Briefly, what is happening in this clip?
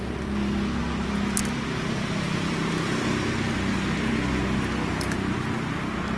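Hollow plastic skull and jack-o'-lantern toys cracking and crunching under a car tyre.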